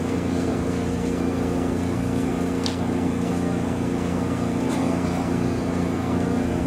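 Idling diesel truck engine, a steady low hum that does not change, with a faint click about two and a half seconds in.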